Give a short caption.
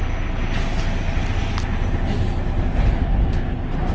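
Ikarus 260 city bus's diesel engine and road noise heard from inside the passenger cabin: a steady loud rumble with a few rattles and clicks.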